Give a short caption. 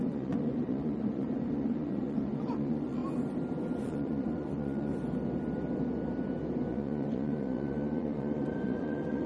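Steady engine and airflow noise inside the cabin of a JetBlue Airbus A321.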